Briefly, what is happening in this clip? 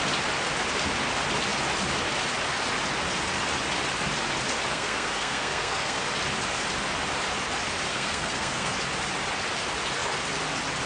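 Steady rain falling, an even, dense hiss of drops with scattered sharper drop hits.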